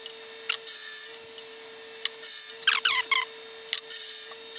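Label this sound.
bench grinder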